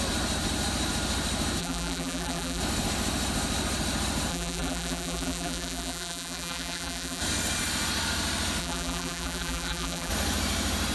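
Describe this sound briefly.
Band sawmill's engine running steadily, not under cutting load while the log is being positioned.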